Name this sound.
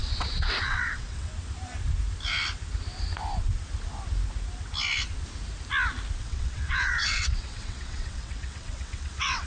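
crow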